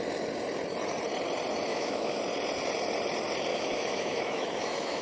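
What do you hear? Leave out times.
Gas blowtorch flame running with a steady hissing rush, heating a crucible to melt silver.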